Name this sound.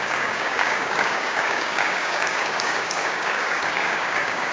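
audience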